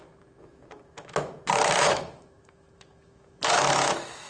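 Atlas Copco pneumatic pulse tool running down twice on a torque transducer, each run a loud burst of about half a second, with a few small clicks before the first. These are test rundowns to verify a newly raised torque setting.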